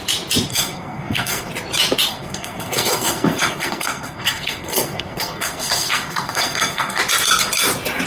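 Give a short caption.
Chopsticks clicking and scraping against a porcelain bowl in quick, irregular taps as someone eats fast.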